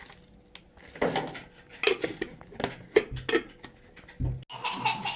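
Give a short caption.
Glass jars and their lids clinking and knocking on a countertop as they are picked up, set down and handled.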